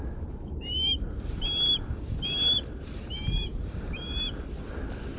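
A falconry hawk calling five times in a row, short thin high-pitched calls repeated a little under one a second, over a low steady rumble.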